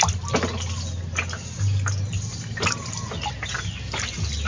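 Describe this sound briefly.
Water splashing and dripping into a large metal basin as a newborn monkey is bathed by hand, with water poured over it from a plastic dipper.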